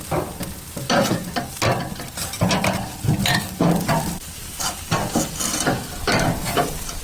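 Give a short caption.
Food frying and sizzling in a pan while it is stirred.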